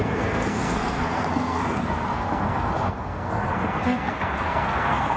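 Steady rush of road traffic, cars driving past.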